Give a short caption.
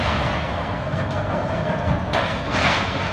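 Caterpillar hydraulic excavator running at a demolition site, with irregular metallic clanks and crashes as its grapple handles and drops scrap sheet metal into a steel roll-off container.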